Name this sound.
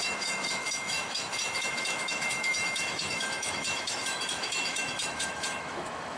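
crossing bell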